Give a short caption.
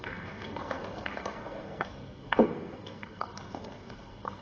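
Sharp clicks of billiard balls striking each other on neighbouring tables in a billiards hall. The clicks are scattered and faint.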